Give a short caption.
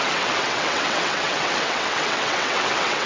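Water falling and rushing over rocks in a mountain cascade, a loud, steady rush.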